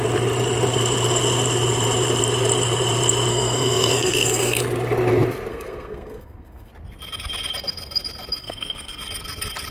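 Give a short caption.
Handheld rotary tool with a sanding drum grinding the steel tang of a knife.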